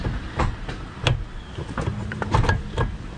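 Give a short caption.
Hybrid Racing short shifter being worked through the gears.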